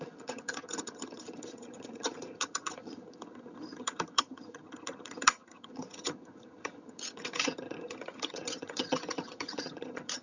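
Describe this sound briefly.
Rapid, irregular small clicks and taps from hand work at an old garbage disposal's wiring compartment: wire nuts being twisted off and a grounding screw undone to free the power cord.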